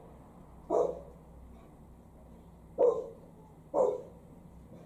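A dog barking: four short barks in two pairs, each pair about a second apart, with a longer gap between the pairs.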